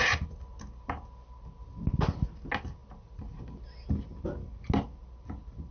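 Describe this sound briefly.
A chef's knife and butternut squash pieces on a wooden cutting board.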